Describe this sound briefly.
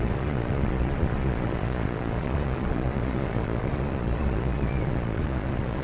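Pacific Ocean surf breaking offshore and washing up a flat sandy beach: a steady rush of water, with a low rumble of wind on the microphone.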